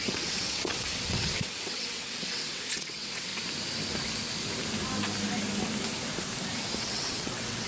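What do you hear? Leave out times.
Outdoor ambience while walking on brick paving: footsteps.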